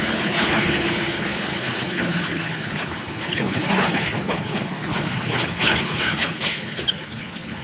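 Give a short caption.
Tata Super Ace mini-truck's diesel engine running steadily while the truck drives at low speed, heard from inside the cab.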